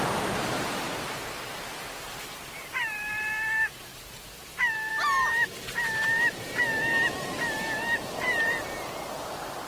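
Surf washing on a shore, swelling at the start and easing off, then a gull calling over the waves: two drawn-out cries followed by a run of shorter ones.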